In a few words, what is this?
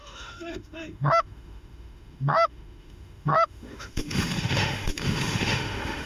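goose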